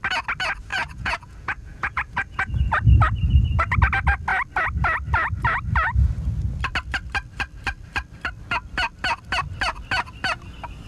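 A box call and a mouth (diaphragm) turkey call worked together: several fast runs of short, raspy turkey yelps and cutts, several notes a second, with short breaks between runs. A low rumble sounds underneath partway through.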